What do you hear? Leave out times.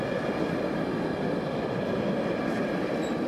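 Freight train of hopper wagons rolling past close by: a steady rumble of wheels on rail.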